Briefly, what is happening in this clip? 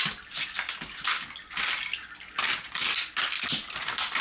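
A plastic alarm clock being crushed under Wesco harness boots: a rapid, irregular run of cracking, crunching and clattering plastic as the soles grind and stomp the pieces on cardboard.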